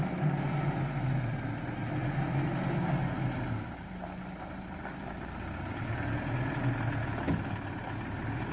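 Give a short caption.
Mitsubishi Pajero engine running as it tows a boat trailer.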